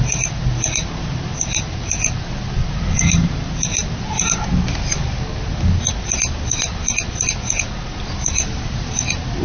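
Computer mouse button clicked repeatedly at an uneven pace, often in quick pairs, each click sharp and short.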